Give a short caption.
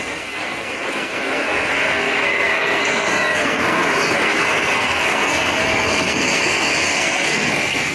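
Outdoor hubbub of a crowded seaside amusement boardwalk, with voices in the background.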